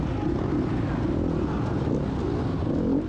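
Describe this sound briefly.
Gas Gas 350 four-stroke single-cylinder dirt bike engine heard from on the bike, its revs rising and falling over and over as the rider works the throttle.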